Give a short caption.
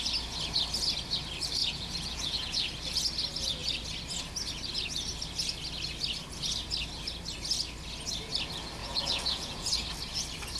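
A flock of house sparrows chirping constantly, many short overlapping chirps with no break, over a steady low background rumble.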